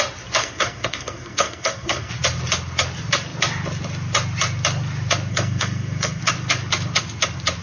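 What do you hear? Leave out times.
Kitchen knife chopping fresh herbs on a wooden chopping board.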